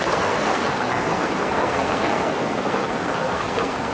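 Water splashing and sloshing around a swimmer in a rocky seawater pool, over a steady wash of moving water.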